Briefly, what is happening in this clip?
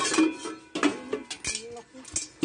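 Discarded stainless-steel pots and kettles clanking and clinking against each other as they are handled, many short knocks in quick, uneven succession.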